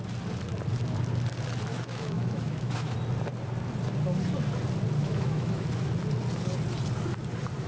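Egg-and-vegetable patties sizzling on a hot flat-top griddle, a steady crackling hiss, with a low hum underneath and a few light taps.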